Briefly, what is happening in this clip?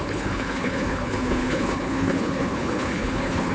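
John Deere 850 crawler dozer's diesel engine running steadily as the machine works, its pitch dipping slightly and recovering a few times.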